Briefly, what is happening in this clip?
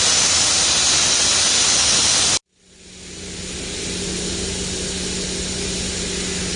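Sandblasting nozzle blasting abrasive at granite kerbs.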